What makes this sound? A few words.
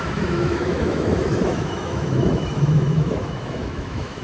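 tram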